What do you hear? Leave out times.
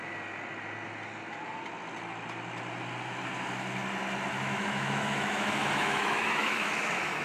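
Tractor and truck engines running as a procession of vehicles passes slowly, a dense steady engine noise.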